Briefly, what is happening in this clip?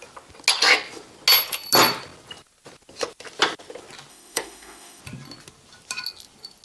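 Irregular metal clinks and clanks of hand tools and mounting bolts as an engine is bolted into a motorcycle frame.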